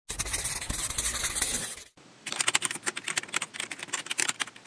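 Pen scribbling on paper: a continuous scratch for nearly two seconds, a short break, then a run of quick scratchy strokes.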